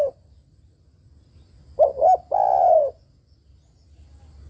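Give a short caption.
Spotted dove cooing.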